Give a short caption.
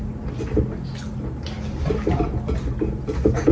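Eating at a table: scattered small clicks and taps of fingers mixing rice on a plate, and chewing.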